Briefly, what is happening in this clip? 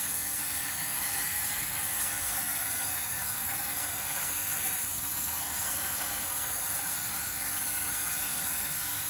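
AMMA Fusion CNC plasma torch cutting 4 mm Corten steel plate: a steady hiss of the arc and air jet.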